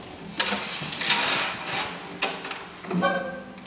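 Handling noise of an acoustic guitar being picked up and settled on a player's lap: a couple of sharp knocks and some rustling, then a brief ring from the strings near the end.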